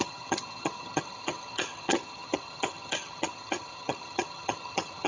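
Hatchet chopping a wooden table leg down on a stump: a steady run of about twenty short, sharp wood-on-wood strikes, roughly three a second.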